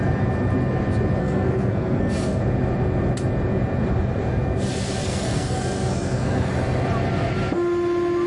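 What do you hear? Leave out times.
Rubber-tyred Paris Métro line 4 train running through a tunnel, a loud steady rumble and hum.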